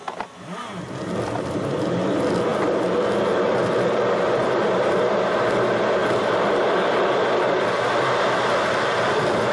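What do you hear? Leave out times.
Car engine and tyre noise heard from inside the cabin as the car pulls away from a stop and drives steadily.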